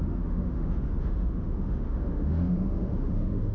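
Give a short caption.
Big-turbo, straight-piped 2JZ straight-six of a MKIV Toyota Supra cruising at low revs, heard from inside the cabin as a steady drone.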